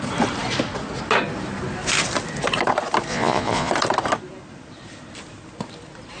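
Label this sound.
tool case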